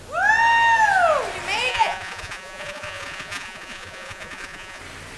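A person whooping loudly from the audience: one long rising-and-falling "woo" of about a second, then a second, shorter whoop. After that, faint crowd noise from the hall.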